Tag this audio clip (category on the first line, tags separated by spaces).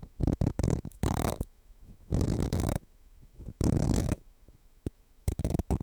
Sound effects > Objects / House appliances
Dare2025-09 Dare2025-Friction file filing-nail friction metal Nail-file rubbing